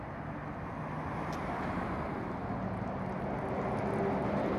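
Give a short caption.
Road traffic.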